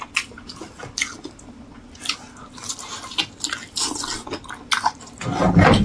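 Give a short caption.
Close-up eating sounds: chewing of rice and stew, with scattered sharp clicks of a fork and spoon against the plate.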